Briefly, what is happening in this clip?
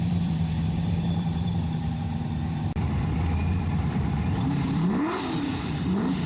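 Boosted drag-race engines at the starting line: the ProCharger-supercharged small-block Ford V8 of a Ford Fairmont and a boosted Camaro being revved.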